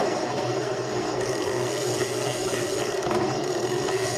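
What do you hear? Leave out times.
Steady whirring rumble of a bicycle riding along a paved street, picked up through the bike-mounted camera, with traffic behind.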